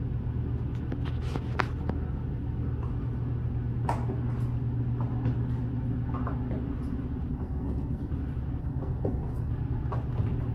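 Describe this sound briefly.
High-heel pumps clicking on a tiled floor in scattered, irregular steps, over a steady low hum.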